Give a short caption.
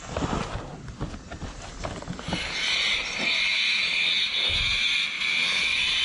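Dirt bike engine running hard at high revs.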